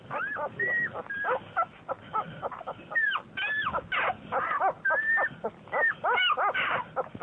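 Young Vizsla puppies squeaking and whimpering: a quick, overlapping run of short, high cries, a few every second, each rising and falling in pitch.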